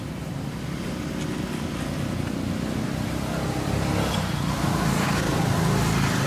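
Low, steady engine noise of a motor vehicle, growing louder and loudest about five and a half seconds in.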